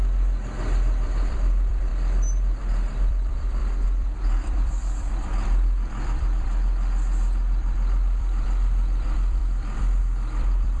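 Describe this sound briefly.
John Deere 4955 tractor's six-cylinder turbo diesel engine running steadily, heard from inside the cab.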